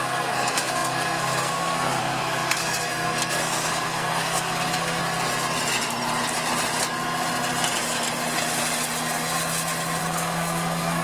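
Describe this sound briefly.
Softrack tracked tool carrier's engine running steadily under load while its front flail mower-collector cuts grass and bracken and blows the cuttings up the chute, a dense steady machine noise over a steady engine hum.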